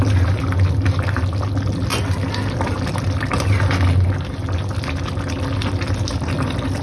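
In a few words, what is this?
simmering curry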